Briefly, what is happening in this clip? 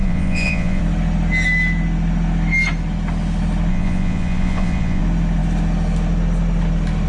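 Mahindra 1626 compact tractor's three-cylinder diesel engine running at a steady speed.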